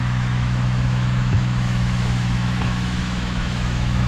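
Engine of a sand-levelling vehicle running steadily at low revs, a low hum. A short knock about one and a half seconds in.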